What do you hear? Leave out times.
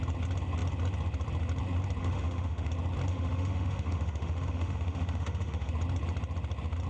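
Dragster engine idling steadily at the starting line.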